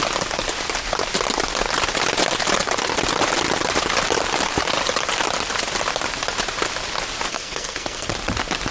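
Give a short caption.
Steady rain pattering on a tarp and the forest floor, full of sharp, close drop ticks.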